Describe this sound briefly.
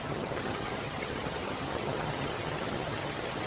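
Steady rain, an even hiss with small scattered ticks of drops.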